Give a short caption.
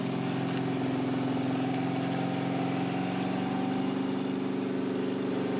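4x4 engines running under load at steady, held revs as a Jeep tows a Toyota up a muddy slope on a strap.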